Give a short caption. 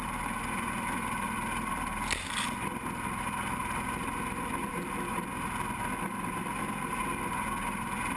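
Mini swamp buggy's engine running steadily under way as the buggy drives through shallow swamp water, the tyres churning through the water.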